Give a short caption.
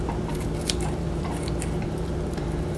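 Kitchen shears snipping boiled lobster meat into small pieces: faint, irregular snips and clicks over a steady low hum.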